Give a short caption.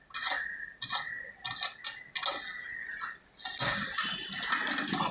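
Hand tap in a bar tap wrench being turned in a tapped hole in a metal plate held in a bench vise: faint, scattered metallic clicks and ticks.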